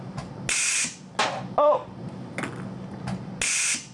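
Pneumatic ping-pong-ball launcher firing two short blasts of compressed air, each starting sharply, about three seconds apart, with a few light clicks between them.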